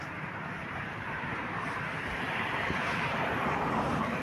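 A vehicle passing on the road: tyre and engine noise swells to a peak around the middle and fades again.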